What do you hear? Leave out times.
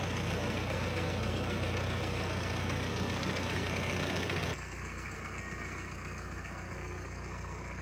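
The VM 2.5-litre four-cylinder turbodiesel of a 1990 Range Rover Classic idling with a steady low hum.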